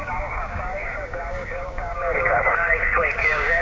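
A distant station's voice coming through a Yaesu FT-817ND transceiver's speaker on the 17 m band: thin, narrow-band speech over a steady hiss of band noise.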